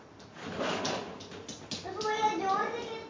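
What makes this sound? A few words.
child voice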